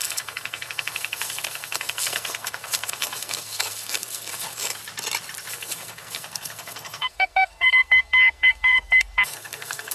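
A hand digging tool chopping and scraping into dry, crumbly soil. About seven and a half seconds in, a metal detector sounds a quick run of short, high beeps, signalling metal in the dug spot.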